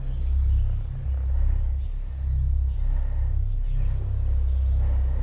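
A steady, loud low rumble, with a few faint high bird chirps about three to four seconds in.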